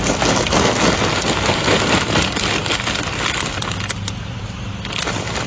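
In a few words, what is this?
plastic bag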